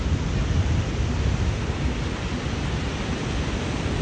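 Steady rush of ocean surf and wind.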